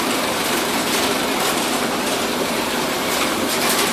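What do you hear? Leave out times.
Betel nut (areca nut) cutting plant running: belt-driven cutting machines and vibrating grading screens make a loud, steady, dense rattle, dotted with frequent sharp clicks.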